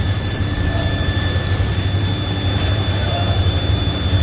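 A steady low hum, with two faint, steady high-pitched whines and light scattered ticks over it.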